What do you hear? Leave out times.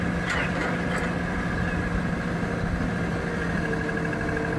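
Excavator's diesel engine running steadily as it digs soil, with scattered sharp knocks and clanks from the working bucket and arm.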